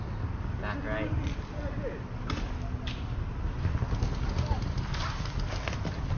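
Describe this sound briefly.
Paintball game: distant shouting voices over a steady low rumble of wind on the microphone.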